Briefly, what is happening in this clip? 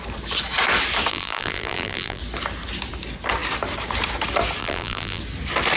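Heavy paper pages of a handmade journal being turned and smoothed by hand: soft, intermittent paper rustling and flapping.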